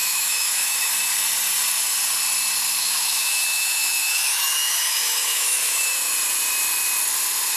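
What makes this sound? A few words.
power drill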